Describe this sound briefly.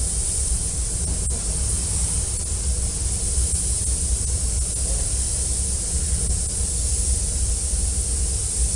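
Compressed-air spray guns hissing steadily while spraying glass coating onto a car's paintwork, over a steady low rumble.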